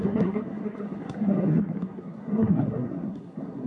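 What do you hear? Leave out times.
Thunder rumbling in uneven swells with rain falling.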